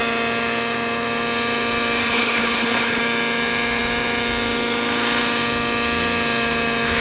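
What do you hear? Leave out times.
Knight 50 3D radio-controlled model helicopter in flight.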